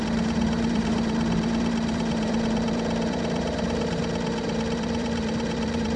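Steady motor hum on a fishing boat: an even, unchanging drone with a clear pitched tone.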